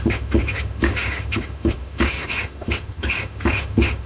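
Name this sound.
marker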